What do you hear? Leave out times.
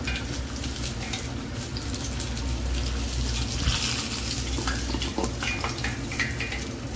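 Panko-breaded cutlet deep-frying in hot oil in a small tempura pot.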